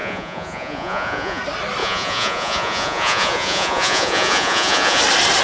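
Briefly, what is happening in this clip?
Large-scale radio-controlled model Grumman F9F Panther jet flying past.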